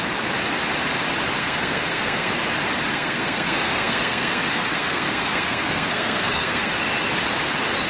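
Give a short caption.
Steady rushing roar of a waterfall and its white-water rapids (Brooks Falls), unchanging throughout.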